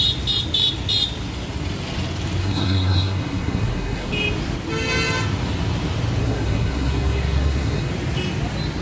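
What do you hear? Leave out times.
Road traffic with steady engine rumble.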